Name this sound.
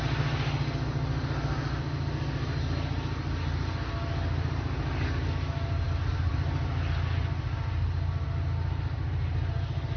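diesel locomotive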